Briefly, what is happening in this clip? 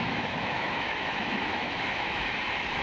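Superfast express train of LHB coaches passing at speed through a station without stopping: a steady, unbroken rush of coaches and wheels on the rails, mixed with heavy rain.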